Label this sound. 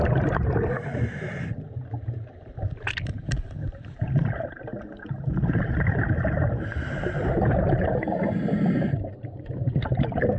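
water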